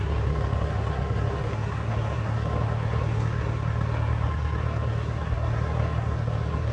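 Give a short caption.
Cessna 172's piston engine and propeller running, a steady drone heard inside the cabin.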